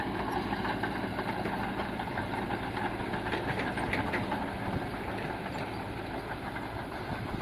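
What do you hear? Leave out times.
Small crawler bulldozer's diesel engine running under load as it pushes soil, with its steel tracks clanking.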